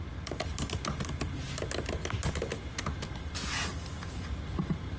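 Typing: a quick, irregular run of clicking taps for about two and a half seconds, a brief rustle, then two more taps near the end.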